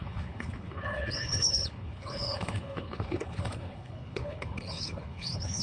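Caged pigeons scuffling, with wings flapping and flicking now and then. A few short, high, squeaky calls come about a second in, again around two and a half seconds, and near the end.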